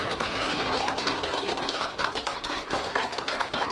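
A small group of people applauding, many hands clapping steadily, with laughter and voices mixed in.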